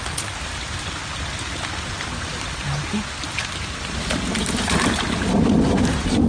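Rain falling steadily, then from about four seconds in a low rumble of thunder builds, with sharp cracks near the end.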